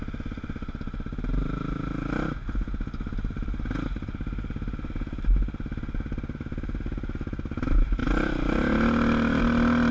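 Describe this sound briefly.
Dirt bike engine running under the rider, its pitch rising and falling with the throttle along the trail.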